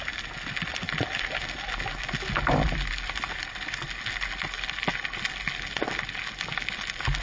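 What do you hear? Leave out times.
Underwater ambience picked up by a camera in its housing: a steady crackle of tiny clicks over a low rush of water.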